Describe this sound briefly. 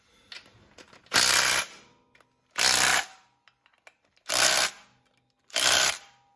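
Four short bursts of a cordless power driver running bolts home.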